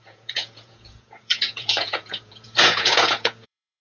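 A dog scratching and clawing, an irregular run of sharp clicks and scratches that grows denser and louder near the end: the dog is trying to get to a cat.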